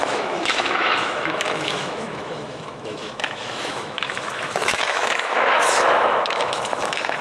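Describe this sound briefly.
Ice hockey shooting drill on a rink: skate blades carving and scraping the ice in repeated swells, with many sharp cracks of sticks striking pucks and pucks hitting the ice and the goalie.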